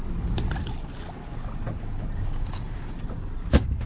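Steady wind rumble on the microphone aboard a small open fishing boat at sea, with a few light clicks and one sharp knock near the end.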